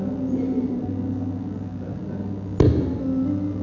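A single sharp knock a little under three seconds in, over a low steady hum.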